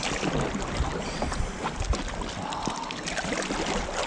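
Fast river current rushing and splashing around an inflatable kayak, with irregular short splashes from paddle strokes in the water.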